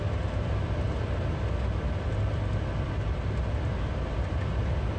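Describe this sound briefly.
Steady cockpit noise of a Bombardier Challenger 350 twin-turbofan business jet descending on approach: a continuous low rumble of airflow and engines, with faint steady tones above it.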